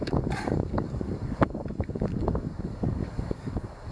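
Wind rumbling on the microphone, with irregular small clicks and crackles throughout.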